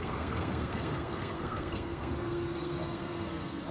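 Ride cars rolling along a track: a steady rumbling noise, with a held hum from about halfway through until just before the end.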